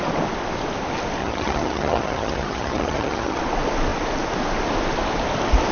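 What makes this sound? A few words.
river water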